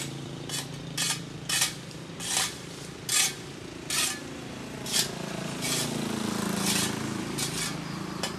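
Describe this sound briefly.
Broom sweeping dry leaves and litter into a dustpan on bare dirt ground.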